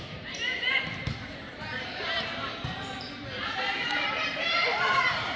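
A volleyball being struck in a gym, three sharp thumps about a second apart early in the clip, with raised, excited voices from players and crowd growing louder toward the end.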